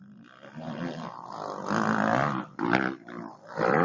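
Motocross dirt bike engine revving hard as the bike comes closer and passes nearby, getting louder from about a second in. It rises and falls in pitch with the throttle, with sharp surges near the end.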